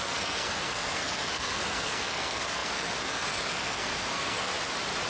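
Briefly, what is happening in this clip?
Steady rain ambience, an even hiss of rainfall.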